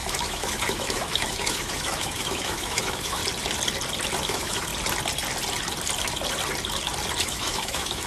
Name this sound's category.
Sound effects > Natural elements and explosions